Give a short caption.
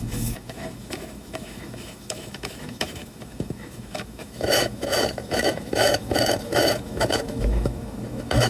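Small screwdriver turning a screw into the metal chassis of a portable cassette player.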